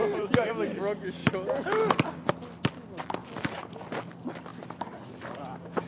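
A basketball dribbled on an outdoor asphalt court: a string of about eight sharp bounces at uneven spacing, with players' voices.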